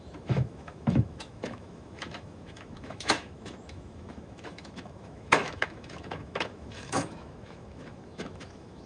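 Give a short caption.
Irregular knocks and clacks, hard wood or metal being struck or set down.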